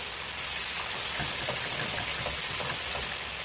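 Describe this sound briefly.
Pork chops deep-frying in hot oil in an electric deep fryer: a steady, even sizzle.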